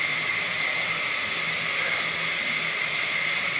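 Steady mechanical hiss with a constant high whine and a faint low hum, unchanging throughout.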